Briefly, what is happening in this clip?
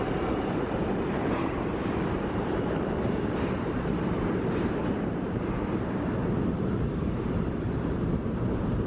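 New York City subway train of R46 cars approaching through the tunnel and pulling into the station, its wheels and running gear running loud and steady on the rails.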